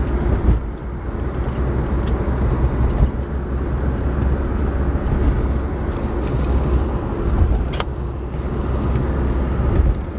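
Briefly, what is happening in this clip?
Car driving, heard from inside the cabin: a steady low rumble of engine and road noise, with a few short clicks.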